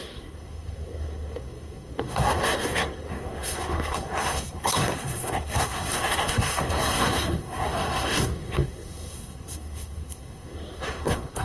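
Soft rustling and scratching of paper at a desk for several seconds, with one sharp click about four and a half seconds in and a few light clicks near the end.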